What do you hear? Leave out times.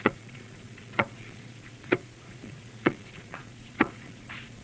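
Wooden pestle pounding in a tall wooden mortar (pilão).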